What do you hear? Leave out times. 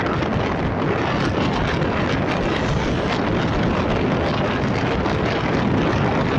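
Steady rush of wind buffeting the microphone from a moving vehicle, mixed with the vehicle's running noise, with no breaks or distinct events.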